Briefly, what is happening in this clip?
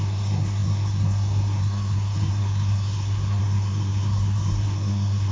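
Lavazza A Modo Mio espresso machine's vibration pump running with a loud, steady hum as it pushes water out of the brew head before the capsule-piercing piston is in position.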